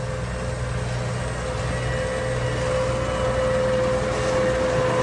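Tractor engine working steadily under load, pulling a seven-furrow plough through the soil: an even drone with a held whine above it, growing gradually louder.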